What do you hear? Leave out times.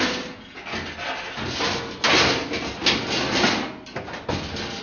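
Handheld rotary tool with a cut-off wheel grinding through rusted sheet-steel floor pan, a high whine whose pitch wavers and sags as the wheel bites.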